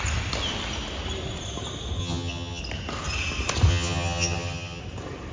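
A badminton doubles rally on a wooden gym floor: sharp racket hits on the shuttlecock, sneakers squeaking and feet thudding, with a loud overhead smash about three and a half seconds in.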